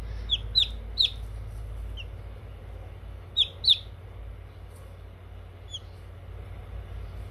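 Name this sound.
chick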